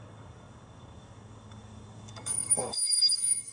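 A few light metallic clicks, then a loud bright metal ring of several steady high tones, held for a little over a second before it stops abruptly.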